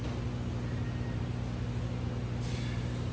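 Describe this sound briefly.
Steady low droning hum, unchanging in pitch and level, with a few faint brief swishes over it.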